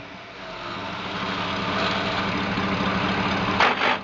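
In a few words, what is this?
car engine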